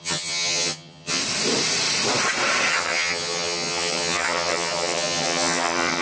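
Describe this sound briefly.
Pressure washer spraying with a loud, steady hiss.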